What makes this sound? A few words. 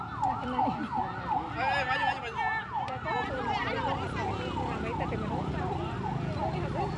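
ambulance siren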